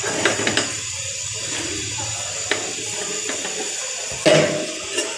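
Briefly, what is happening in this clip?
A handful of short, sharp metal clinks and knocks of cookware on a steel stovetop.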